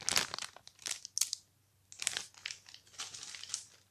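Clear plastic bag crinkling as it is handled, in a series of short rustles with a brief pause a little before halfway.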